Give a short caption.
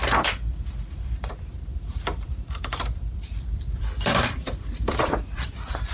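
Paper strips being handled and rolled into paper beads: a string of short, irregular rustles and crinkles of paper.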